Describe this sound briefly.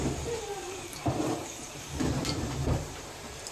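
Mackerel pieces frying in hot oil with garlic in a non-stick pan. A few knocks come first.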